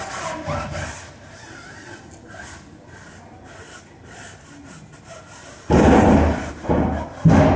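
Cloth wiping homemade tyre shine onto a car tyre's rubber sidewall: faint rubbing strokes, then two louder bouts of scrubbing near the end.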